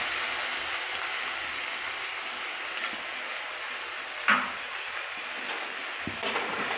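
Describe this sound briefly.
Wet spice paste hitting hot mustard oil in a metal kadai.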